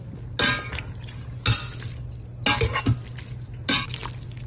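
Metal spoon stirring shredded chicken into the sauce in an Instant Pot's stainless steel inner pot, knocking and scraping against the pot several times at irregular spacing, about a second apart and quicker near the end.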